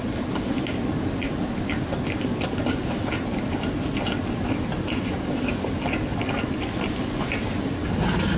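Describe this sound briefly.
Close-miked chewing of a burger and fries.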